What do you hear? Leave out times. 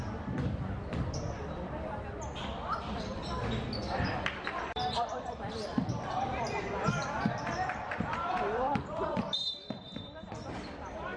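Indoor basketball game: a ball bouncing on a wooden court with sharp knocks, over shouts from players and spectators echoing in the hall.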